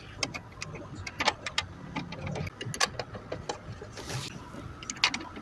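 Light, irregular metallic clicks and taps from hand work on a car seat's metal rail, a nut being threaded by hand onto a seat-mounting bolt, with a short rustle about four seconds in.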